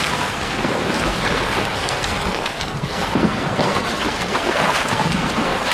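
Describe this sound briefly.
Rough river water rushing around a kayak, with the paddle blades splashing in on each stroke.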